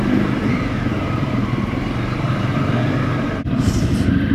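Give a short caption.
Honda CRF300 single-cylinder motorcycle engine running at low speed, with other motorcycles running ahead, inside a ferry's enclosed steel vehicle deck.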